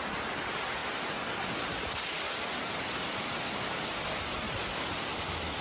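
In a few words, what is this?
floodwater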